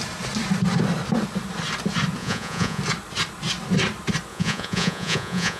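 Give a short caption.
A small spoon stirring peanut butter cookie mix with water and oil in a miniature mixing bowl.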